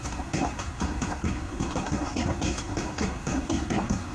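A pen writing on paper: quick, irregular taps and short scratches, several a second, as letters and symbols are written out.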